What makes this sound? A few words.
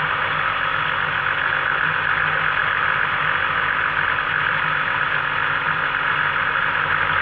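aircraft engine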